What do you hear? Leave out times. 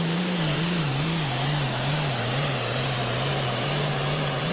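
Turbocharged diesel engine of an International 1066 super farm pulling tractor under full load dragging a pulling sled.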